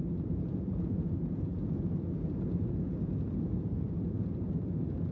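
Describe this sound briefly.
Boeing 737 engine and airflow noise heard from inside the passenger cabin around landing: a loud, steady rumble with low hums that slowly eases off.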